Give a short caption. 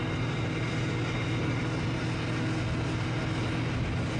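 Steady turbine whine and low engine hum around a parked Boeing 737-800 freighter on the ramp.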